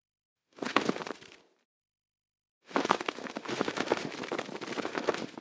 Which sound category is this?
Sound effects > Animals